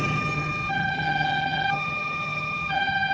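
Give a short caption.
Indonesian-made railway level-crossing alarm sounding its warning as the barriers close.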